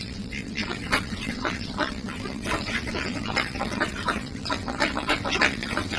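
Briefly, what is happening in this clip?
Ducks foraging in grass: quick, irregular clicks and snaps of their bills as they nibble, with a few soft quacks, over a steady low rumble.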